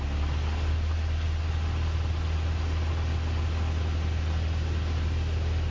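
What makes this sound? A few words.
aircraft engine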